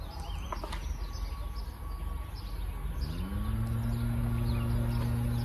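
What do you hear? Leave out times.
Small birds chirping over a low outdoor rumble.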